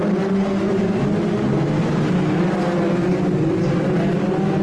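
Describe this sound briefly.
Several BriSCA F2 stock car engines running together in a loud, steady drone as the cars lap the oval, with individual engines rising and falling in pitch as they rev.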